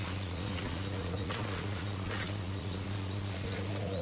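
Garden ambience: small birds chirping, over a steady low hum, with a couple of light knocks as things are set down on a wooden workbench.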